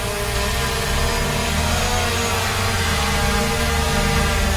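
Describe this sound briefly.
A DJI Mavic Pro quadcopter on its standard propellers, hovering close by and humming, its pitch wavering and bending as the motors change speed.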